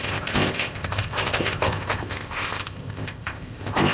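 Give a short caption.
Irregular clatter and scraping of scrap being pulled from a demolition pile: corrugated metal roofing, metal rods and wooden poles knocking together.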